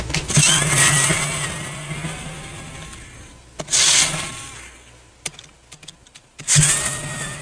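Electric precision screwdriver running in three short bursts as it backs out a laptop battery screw, each run with a low motor hum and a faint whine. A few light clicks of handling come between the runs.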